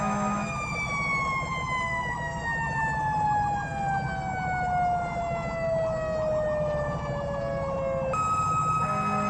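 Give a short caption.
Fire engine's Federal Q2B mechanical siren heard from inside the cab.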